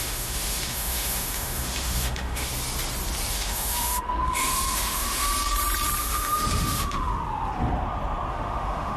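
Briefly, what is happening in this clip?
Aerosol spray-paint can hissing in spurts with short breaks, over a slowly rising tone.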